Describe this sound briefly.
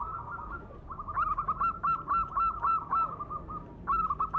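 Zebra dove (perkutut) cooing: repeated short phrases of rapid, rolling coo notes, one after another with brief pauses between them.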